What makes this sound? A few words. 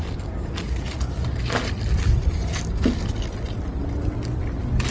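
metal hardware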